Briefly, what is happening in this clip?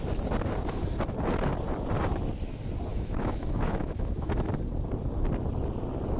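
Wind buffeting the microphone in a steady low rumble, with small waves breaking and washing up the sand.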